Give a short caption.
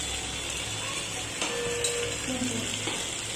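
Chopped tomatoes, capsicum and peas sizzling in hot oil in a non-stick pan while a wooden spatula stirs them.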